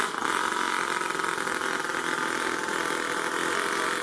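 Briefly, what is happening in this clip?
Toyan FS-L200 two-cylinder four-stroke nitro model engine running at a slow idle, steady and pretty damn loud, with a fast even putter, as the RC truck creeps along.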